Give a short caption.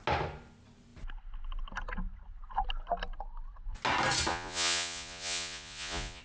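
Sea water sloshing and splashing around a camera held at the waterline as a spearfisher wades through the shallows.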